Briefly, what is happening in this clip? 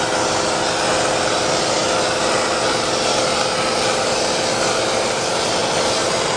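Spray foam gun hissing steadily as it sprays insulation foam into wall cavities.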